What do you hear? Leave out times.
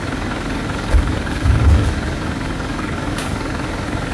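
Mitsubishi Canter HDL 136 PS diesel truck engine idling steadily, with a few heavy thuds as oil palm fruit bunches land in its cargo bed.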